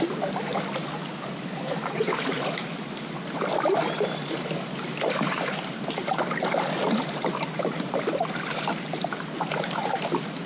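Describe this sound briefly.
Kayak paddle dipping and splashing in calm water, stroke after stroke, with drips and small irregular splashes between the strokes.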